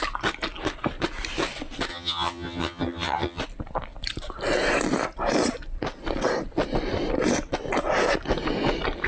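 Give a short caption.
Close-miked chewing and crunching of a spicy shrimp dish: a dense run of quick wet mouth clicks and crunches, picked up by a clip-on microphone at the collar.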